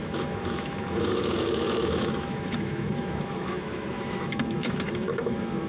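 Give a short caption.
Crankshaft being fitted into a Ford Crossflow engine block on an engine stand.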